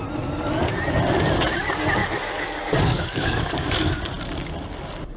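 Traxxas X-Maxx electric RC monster truck's brushless motor whining up in pitch as it accelerates, its tyres spraying gravel. There is a loud gritty burst about two and a half seconds in.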